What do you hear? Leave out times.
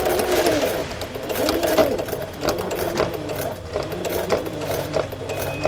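Sewing machine stitching faintly in short, slow runs.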